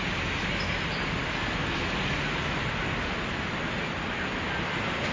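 Steady road-traffic noise from a city street, an even rush with no single vehicle standing out.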